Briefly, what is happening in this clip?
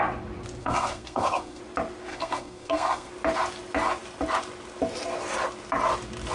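Wooden spatula stirring and scraping eggs as they scramble in a nonstick frying pan, with a faint sizzle.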